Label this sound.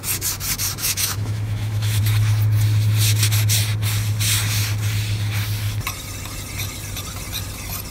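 sandpaper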